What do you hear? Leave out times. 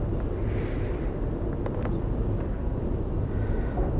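Outdoor ambience: a steady low rumble.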